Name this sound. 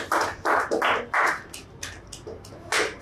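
clapping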